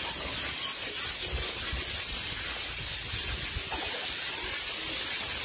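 Steady outdoor background hiss with an uneven low rumble and a couple of soft thumps; no animal calls are heard.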